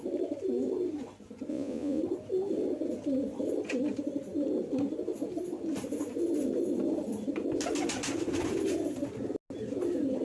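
Domestic pigeons cooing continuously, a low wavering murmur, with a few light clicks around seven and a half seconds in.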